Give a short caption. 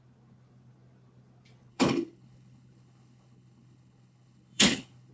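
Darts thrown one at a time and striking a miniature dartboard.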